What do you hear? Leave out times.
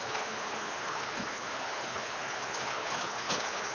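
Steady insect hum, with faint short bird chirps here and there and a few small clicks.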